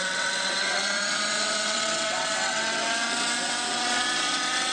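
Nitro (glow-fuel) engine of a radio-controlled model helicopter running at high speed with its rotors turning. Its pitch climbs slowly and steadily.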